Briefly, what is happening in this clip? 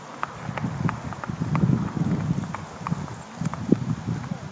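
Hooves of two horses walking on grass, a bay gaited gelding and a white horse, making soft, irregular footfalls, with faint, indistinct talk.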